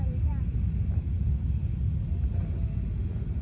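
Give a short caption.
Loud, steady low rumble of a jet airliner's cabin during the landing approach. A young child's high voice chirps and chatters in short bits a few times over it.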